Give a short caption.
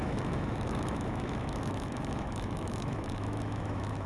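Harley-Davidson V-twin motorcycle engine running on the road.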